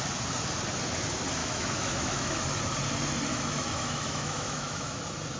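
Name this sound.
engine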